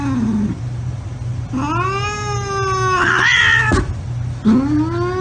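A cat yowling in long drawn-out meows: a short falling call, then two long calls that rise and hold, the first turning rough near its end. A steady low hum runs underneath.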